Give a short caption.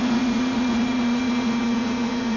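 Electric motor and propeller of a Stryker RC flying wing, heard from a camera mounted on the plane in flight: a loud, steady whine.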